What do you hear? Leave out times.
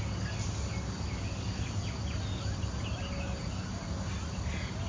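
Several birds chirping and calling, with quick high chirps and lower wavering calls throughout, over a steady low rumble of outdoor background noise.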